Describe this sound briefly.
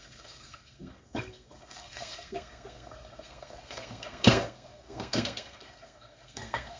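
Dishes and cutlery being washed by hand in a kitchen sink: irregular clinks and knocks of crockery and metal throughout.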